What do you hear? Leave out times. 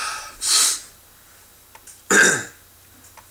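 Short breaths and mouth noises from a person close to the microphone, several times.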